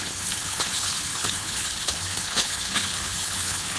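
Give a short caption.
Trout in foil packets sizzling on a hot barbecue grill: a steady hiss with scattered sharp pops and crackles.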